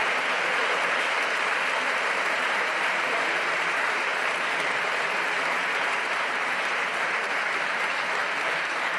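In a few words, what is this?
applause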